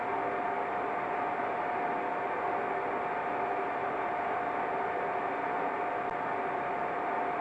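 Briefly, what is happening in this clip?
A steady, unchanging drone.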